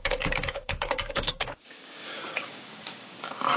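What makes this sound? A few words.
computer keyboard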